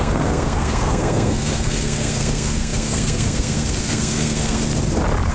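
Outboard motor running steadily as the boat travels at speed, with wind buffeting the microphone and water rushing past the hull.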